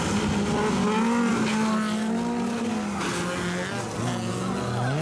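Several stock car racing engines revving, their pitch rising and falling as the cars race and slide on a loose dirt track, with tyre skidding noise underneath.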